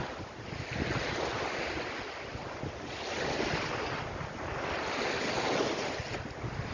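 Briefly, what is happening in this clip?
Small waves breaking and washing up a sandy beach.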